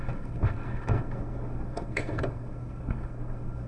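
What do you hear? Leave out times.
Irregular metallic clicks and knocks as the sheet-metal case of an AT computer power supply is handled and its stuck circuit board is worked loose, over a steady low hum.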